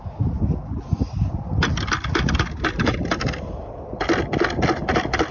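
Metal T-handle soil probe tapped rapidly against a plastic bucket to knock the soil core out, in two runs of quick clicking taps, about seven a second, each under two seconds long.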